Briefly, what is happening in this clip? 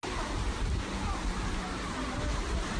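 Steady hiss of heavy rain and running floodwater on a flooded street, picked up by a phone microphone.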